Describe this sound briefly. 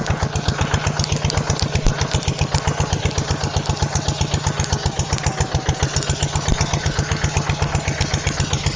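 Kubota tractor engine running with rapid, even firing pulses.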